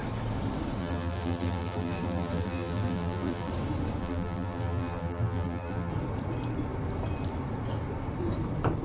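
Steady low hum of commercial kitchen machinery. Faint short high beeps repeat about twice a second, and a single sharp click comes near the end.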